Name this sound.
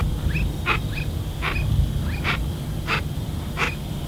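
animal calls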